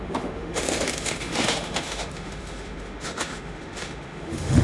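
Rustling and crinkling with scattered light clicks and knocks, as things are picked up and handled close to the phone.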